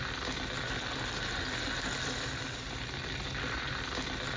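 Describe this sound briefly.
Oil sizzling in a wok, a steady hiss with scattered small crackles.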